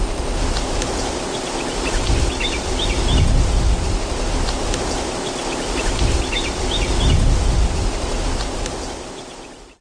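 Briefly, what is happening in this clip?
Rain ambience.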